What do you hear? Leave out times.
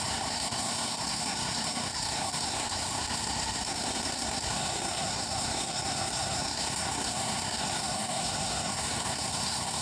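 Eicher 548 tractor's three-cylinder diesel engine running steadily while driving the front loader's hydraulics off the tractor's own pump as the bucket is raised and lowered.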